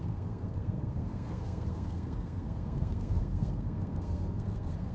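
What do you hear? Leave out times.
Car driving at low speed on a paved road, heard from inside the cabin: a steady low rumble of engine and tyre noise.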